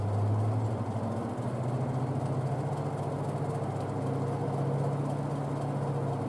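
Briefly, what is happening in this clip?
Class 31 diesel locomotive's English Electric engine running just after a cold start.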